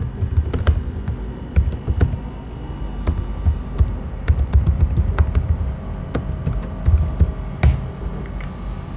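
Computer keyboard being typed on: a run of irregular keystroke clicks as a line of code is entered, with one louder click about seven and a half seconds in.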